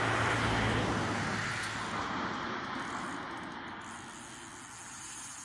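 A vehicle passing by: a broad rushing noise with a low steady hum that swells to its loudest about half a second in, then slowly fades away.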